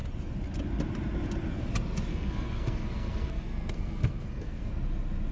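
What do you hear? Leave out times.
A Volvo car's engine heard from inside the cabin while driving.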